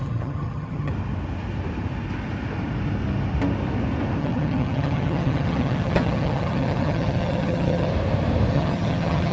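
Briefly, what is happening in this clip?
Road traffic.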